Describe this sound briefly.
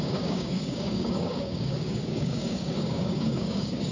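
Madrid Metro Line 5 electric train running with a loud, steady rumble of wheels and motors.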